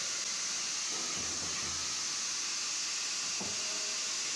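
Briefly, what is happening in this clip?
CNC hydraulic die forging hammer running, a loud, steady machinery noise with a strong hiss, while hot steel is forged.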